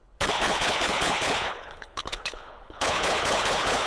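Semi-automatic pistol fired in two rapid strings of shots during a USPSA stage, the second string starting about three seconds in after a short pause.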